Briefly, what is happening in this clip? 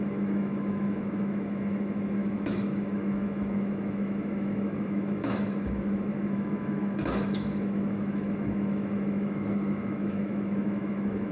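A steady low hum with a few sharp clinks of ceramic plates and dishes as food is picked up by hand.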